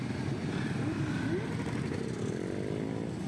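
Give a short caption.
A stream of motorcycles riding past one after another, engines running and revving, their pitch rising and falling as each goes by.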